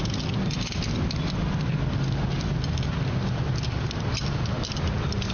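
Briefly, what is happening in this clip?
Tent fabric and poles being handled, rustling with scattered clicks, over a steady low rumble.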